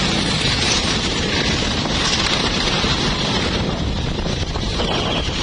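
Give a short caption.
Steady wind rumble buffeting the microphone of an open vehicle moving down a city street, with traffic noise underneath.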